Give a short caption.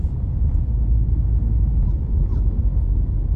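Steady low rumble of road and engine noise inside a moving car's cabin.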